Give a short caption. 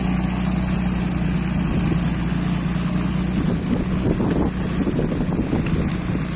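A Caterpillar 518 cable skidder's diesel engine runs steadily as it drags a hitch of whole trees.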